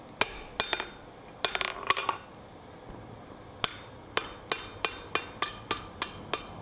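Hand hammer striking a red-hot steel bar held over a hardy cutter on an anvil, cutting a piece off the bar. A few spaced ringing blows, then steady blows about three a second from about three and a half seconds in.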